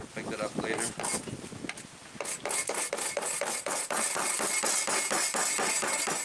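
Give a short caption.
Hammer driving a nail into a pine board.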